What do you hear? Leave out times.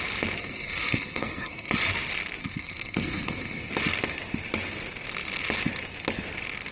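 Fireworks display: aerial shells bursting one after another in an irregular series of sharp bangs, about fifteen of them.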